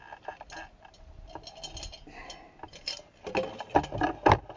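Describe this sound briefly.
Irregular knocks, clicks and scraping of things being handled and moved.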